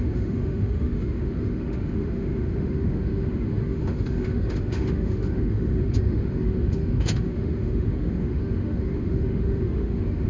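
Steady low road and tyre rumble inside a Tesla electric car's cabin while it drives along at speed, with no engine note, and a light tick about seven seconds in.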